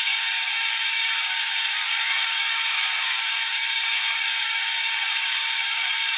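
Large pot of curry boiling on a gas stove: a steady hiss with a faint constant high whine and no distinct pops.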